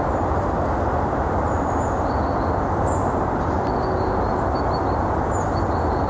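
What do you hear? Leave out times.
Steady low outdoor background rumble with faint, short, high chirps of small birds scattered throughout.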